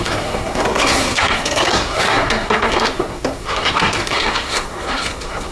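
PC power-supply cables being pulled through a cable-routing cutout in a steel PC case, rubbing and scraping against the case in a series of short rustles.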